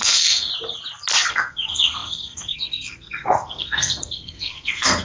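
Disposable diaper crinkling and rustling as it is unfastened and pulled off, with a sharp crackle about a quarter second in, another a second later and one near the end. High chirping calls run throughout.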